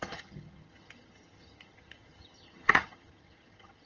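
Two brief clicks from a cream make-up stick being handled and put to the cheek, the second louder, about three seconds in, over quiet room tone.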